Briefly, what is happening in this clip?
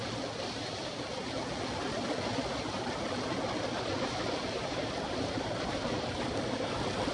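Steady rush of wind over a bike-mounted camera's microphone, with tyre noise on tarmac, as a road bike coasts fast without pedalling.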